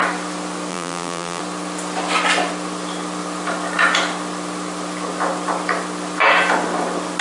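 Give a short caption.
Irregular metal clinks and clanks as a beam trolley is fitted and adjusted by hand on a steel gantry crane beam.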